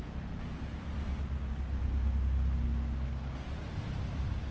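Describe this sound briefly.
A motor engine running: a low steady hum and rumble whose pitch lines shift now and then.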